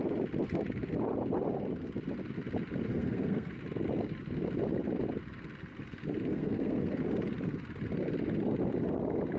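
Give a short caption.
Single-cylinder diesel engines of several two-wheel walking tractors running as they haul loaded trailers, the sound swelling and dropping unevenly.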